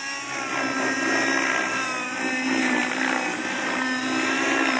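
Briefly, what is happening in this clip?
Align T-Rex 600 radio-controlled helicopter in flight, its motor and rotor making a continuous high whine whose pitch rises and falls again and again as it manoeuvres.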